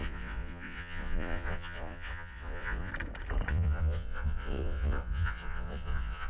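Underwater sound picked up by a diving camera: scattered crackling clicks over a low rumble of moving water, with a cluster of heavy low thumps about three and a half seconds in.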